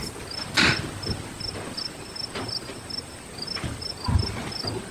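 Cricket chirping steadily, about four short high chirps a second, with a sharp knock about half a second in.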